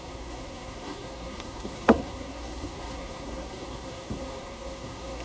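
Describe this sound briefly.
Honey bees humming steadily around an open hive. Short knocks as hive frames are handled cut through it.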